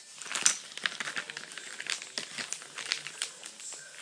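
A small clear plastic bag crinkling and rustling in the hands as it is opened, a run of irregular crackles.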